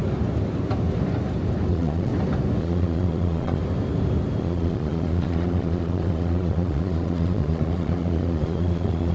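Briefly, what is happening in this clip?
Subway-station escalator running, heard from on its moving steps: a steady low mechanical rumble with scattered clicks and clatter from the steps.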